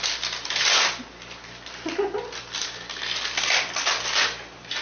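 Gift wrapping paper or packaging being handled and torn open: crackling rustles in a few short runs, the sharpest clicks a little past the middle.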